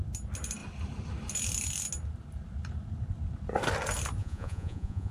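Ice-fishing reel and rod being worked while a big northern pike is fought on the line: clicking and short ratcheting bursts, the loudest a little before the end, over a steady low rumble.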